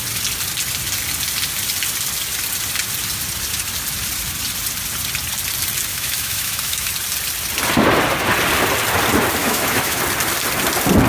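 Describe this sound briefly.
Thunderstorm: heavy rain falling steadily on a street, with thunder.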